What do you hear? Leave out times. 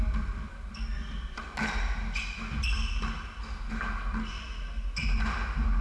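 Squash rally.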